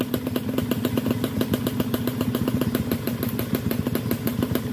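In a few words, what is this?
motorcycle engine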